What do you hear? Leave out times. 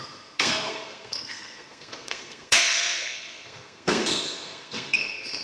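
Athletic shoes landing and pushing off on a hard gym floor during sprints and jumps: heavy footfall thuds with short high sneaker-sole squeaks, echoing in a large hall.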